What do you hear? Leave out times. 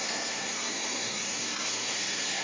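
Steady hum and hiss of a running induction melting furnace.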